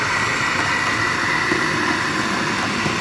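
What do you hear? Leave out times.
Sound from an ESU LokSound decoder in a Bemo RhB model locomotive.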